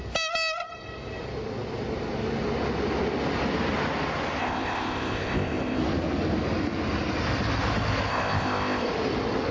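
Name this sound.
train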